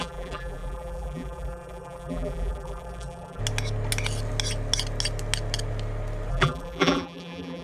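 Minced garlic dropping from a small bowl into an oiled nonstick frying pan, a quick patter of small clicks for about two seconds. Two louder knocks follow near the end, over a low steady hum that stops at the same moment.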